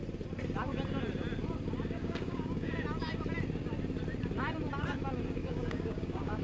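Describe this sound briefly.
Indistinct chatter and calls of a seated crowd of spectators over a steady low hum, with a few brief faint knocks.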